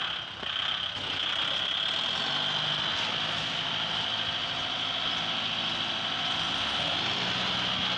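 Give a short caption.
Kubota MU5502 4WD tractor's diesel engine working hard under load as it pulls on a tow line to free a tractor stuck in deep mud.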